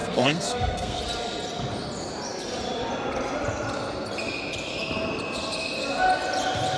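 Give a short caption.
Basketball dribbled on a hardwood court during live play, with indistinct voices of players and people courtside echoing in a large sports hall.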